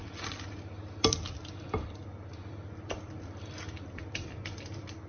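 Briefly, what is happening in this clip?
Silicone spatula scooping and scraping thick chocolate biscuit mixture out of a glass bowl into a plastic-wrap-lined loaf tin: scattered soft clicks, taps and squelches over a low steady hum.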